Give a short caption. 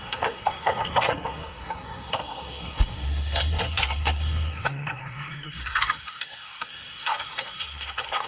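Ratchet wrench clicking in short runs, with scattered knocks of metal parts, as bolts are worked on a riding mower.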